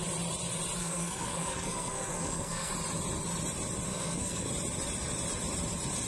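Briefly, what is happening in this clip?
Turboprop engine of a single-engine firefighting air tanker running steadily at ground idle during hot refuelling, a constant hum with a high steady turbine whine.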